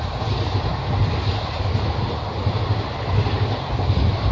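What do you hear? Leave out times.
ICF-type passenger coaches passing close by at speed: a loud, steady rumble with a clickety-clack rattle of wheels on the rails.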